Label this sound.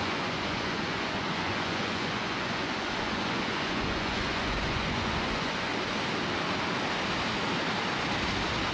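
river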